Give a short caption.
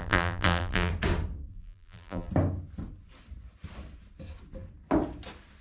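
Hammer driving nails into a wooden board.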